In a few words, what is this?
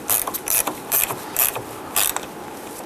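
ratchet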